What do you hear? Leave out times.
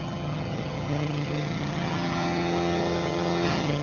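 Pickup truck engine revved hard through a burnout, the rear tyres spinning in place.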